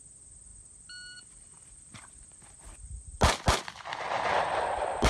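Shot-timer start beep, then three 9mm pistol shots from a Smith & Wesson M&P9 Shield: two fired about a quarter second apart, then a third about a second and a half later after the shooter moves off the spot.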